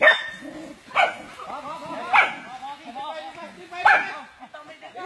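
A dog giving four short, sharp barks spread irregularly over a few seconds, with people talking underneath.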